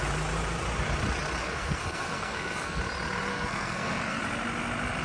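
Small box truck's engine running as the truck pulls away, with a few short thumps along the way.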